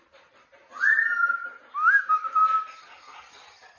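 African grey parrot giving two whistled notes about a second apart, each sliding quickly up and then held a little lower before fading.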